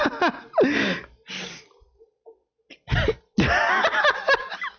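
Two men laughing hard in breathy, gasping bursts, dying down about two seconds in and breaking out again a second later.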